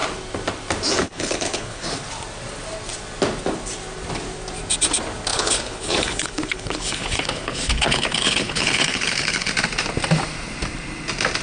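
Handling noise from a handheld camera carried through a cluttered room: scattered knocks, clicks and rustles over a low hum. The sound drops out briefly about a second in, and the clatter and rustling grow denser around the middle.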